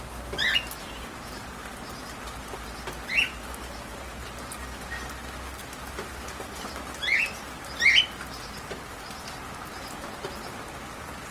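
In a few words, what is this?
cockatiel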